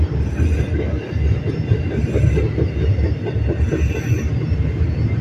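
Union Pacific double-stack intermodal train passing close by: the steel wheels of the well cars rolling on the rails in a steady low rumble.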